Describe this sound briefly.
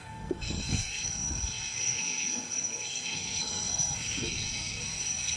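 Steel wheels of a Berlin S-Bahn train squealing on the rails.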